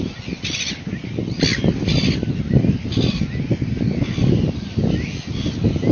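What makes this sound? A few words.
gull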